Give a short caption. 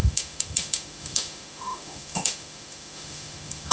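Scattered light clicks and a few dull knocks.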